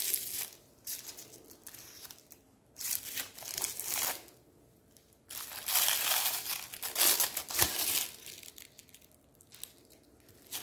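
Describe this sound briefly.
Clear plastic wrappers crinkling and tearing in repeated bursts with short pauses, pulled by hand off umbrella-shaped chocolate bars.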